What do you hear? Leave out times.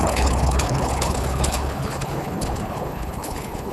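Ride noise from a hybrid bicycle on the move.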